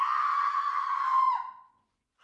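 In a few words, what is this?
woman screaming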